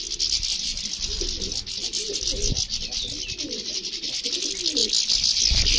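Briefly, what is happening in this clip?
Many small finches chirping and twittering together in a dense, continuous chorus. A few low coos come and go, and there are occasional short low thumps.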